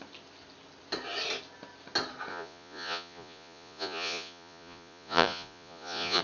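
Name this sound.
spatula in pan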